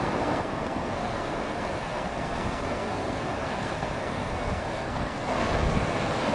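Steady rush of ocean surf breaking, with wind buffeting the microphone and a few low thumps near the end.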